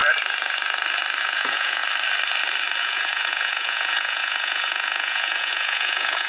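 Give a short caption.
Transceiver receiving on upper sideband in the 11-metre band, giving a steady hiss of band noise.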